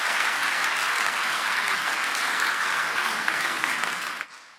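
Large audience applauding steadily, then fading out near the end.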